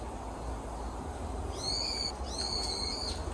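A bird calling twice in the trees: two high, clear whistled notes about one and a half and two and a half seconds in, each well under a second long and sliding up at its start, over a steady low rumble.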